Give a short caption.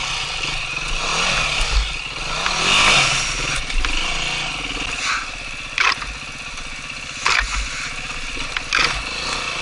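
Dirt bike engine revving up and down while riding a trail, its pitch rising and falling with the throttle. Several heavy thumps and some clatter come through.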